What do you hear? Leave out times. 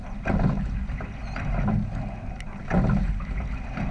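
Sculling shell under way at a steady stroke.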